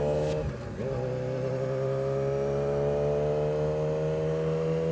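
Sport motorcycle engine running under way. Its note breaks and drops about a second in, then climbs slowly and steadily as the bike pulls.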